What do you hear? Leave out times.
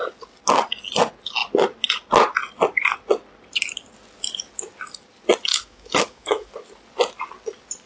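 Crunching bites and chewing of McDonald's crispy fried chicken: an irregular run of crisp crunches from the breaded skin.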